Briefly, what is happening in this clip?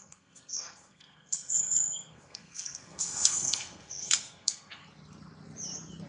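Small birds chirping in short, high calls, with a few sharp rustles or snaps among the branches.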